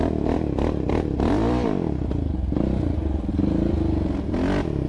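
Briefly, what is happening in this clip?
Yamaha Raptor 700R ATV's single-cylinder four-stroke engine, fitted with an aftermarket Monster exhaust, running while being ridden. It holds a steady pace.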